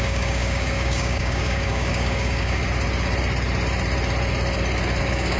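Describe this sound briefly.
An engine running steadily with a low drone.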